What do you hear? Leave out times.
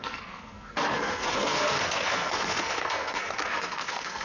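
Skateboard wheels rolling on pavement.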